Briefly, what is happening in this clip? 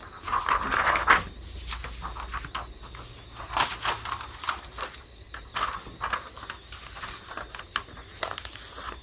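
Sheets of paper being handled and shifted, rustling irregularly.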